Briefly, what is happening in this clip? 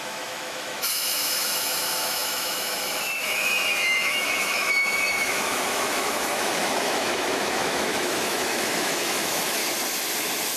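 A DF11 diesel locomotive hauling 25Z passenger coaches running through the station at speed.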